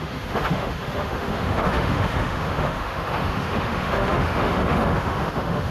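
Wind buffeting the microphone of a camera on a moving bicycle, a loud rushing noise with heavy low rumble that swells and eases.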